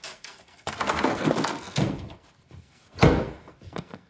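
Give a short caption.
A long series of loud thuds and crashes with breaking sounds, coming in clusters with short quieter gaps between them.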